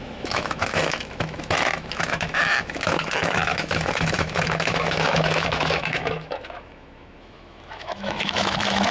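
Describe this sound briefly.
A car tyre rolling over something brittle and crushing it.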